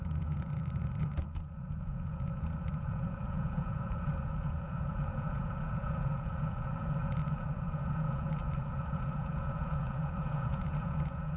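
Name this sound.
bicycle riding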